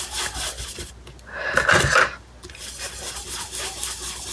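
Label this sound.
blending brush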